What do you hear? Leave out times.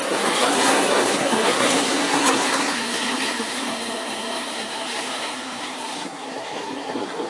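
Electric-locomotive-hauled passenger train passing close by, its wheels rumbling and clacking on the rails.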